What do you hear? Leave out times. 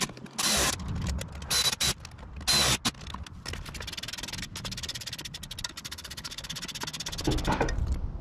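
Metal clinks and rattles of a steel mounting bracket and its bolts being handled and fitted by hand to a motorcycle's pannier rack.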